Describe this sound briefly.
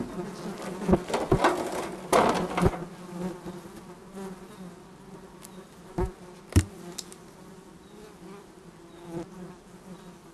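Honeybee colony buzzing steadily from an open hive, with sharp clicks and knocks of the hive tool, frames and wooden cover.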